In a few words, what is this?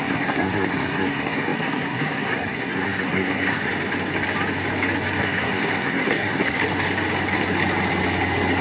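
combine harvester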